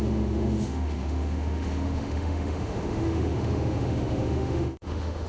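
Cargo truck's engine running while driving, heard from inside the cab as a loud, steady low drone whose pitch shifts about half a second in. The sound cuts out for an instant just after five seconds.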